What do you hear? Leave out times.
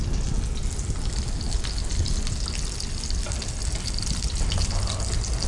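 Steak frying in a pan: a faint, steady sizzle with small crackles.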